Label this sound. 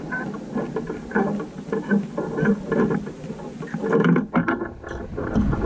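fish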